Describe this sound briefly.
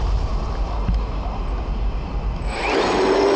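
RC boat's electric drive motor whining as it spins 3D-printed screw propellers.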